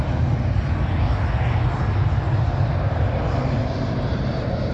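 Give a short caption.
Boeing 787-9 Dreamliner's Rolls-Royce Trent 1000 engines at takeoff power as the airliner rolls, lifts off and climbs away.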